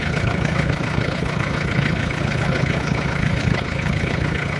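Tractor engine running steadily, an even continuous drone.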